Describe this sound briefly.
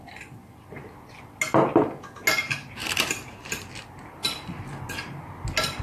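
Cutlery clinking against dinner plates.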